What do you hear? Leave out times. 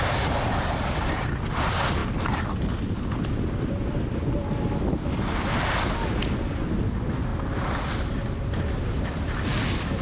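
Wind buffeting a helmet or chest-mounted action camera's microphone while skiing downhill, a steady loud rumble. Over it.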